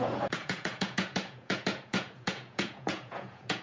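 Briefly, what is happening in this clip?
A round hardwood mallet tapping rapidly on a wooden panel, tapping the interlocking boards of a toothed joint together.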